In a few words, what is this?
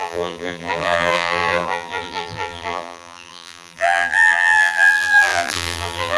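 rooster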